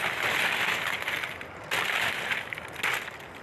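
Leafy branches rustling as they are pulled and handled, then three sharp chopping cracks about a second apart as a blade cuts through the branch wood.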